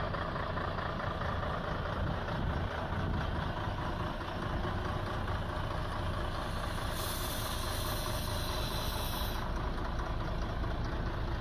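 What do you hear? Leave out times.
Mercedes-Benz SK 3234 8x4 truck's V6 diesel engine idling steadily.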